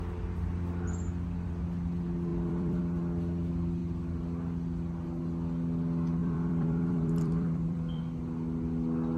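A steady machine hum holding one pitch throughout, over a low rumble, with a couple of faint short high chirps.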